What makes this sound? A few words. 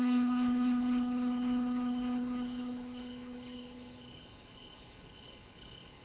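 cricket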